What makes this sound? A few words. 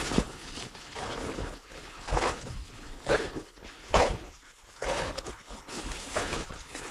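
footsteps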